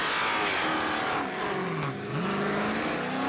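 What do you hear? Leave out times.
A car doing a burnout: the engine revs up and down again and again while the rear tyres squeal and spin, with the crowd shouting over it.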